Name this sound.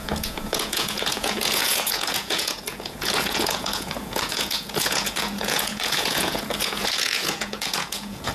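plastic wrapping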